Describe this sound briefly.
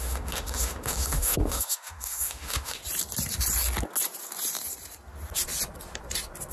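Clear plastic photocard sleeves being handled: irregular crinkling and rustling, with sharp clicks and taps as cards are shuffled and set down.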